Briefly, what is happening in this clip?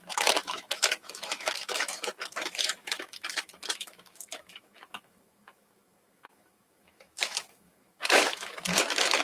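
Jelly beans clicking and rattling against each other as fingers pick through them: a dense run of small sharp clicks for much of the time, thinning to a few scattered clicks.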